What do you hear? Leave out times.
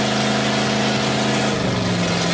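1977 GMC truck's engine running cold just after a cold start, on its choke with the choke pull-off freshly readjusted.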